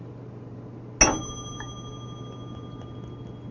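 A Korean brass (yugi) soju cup struck once, ringing with several clear high tones that fade away over about two to three seconds. The ring is called "so good".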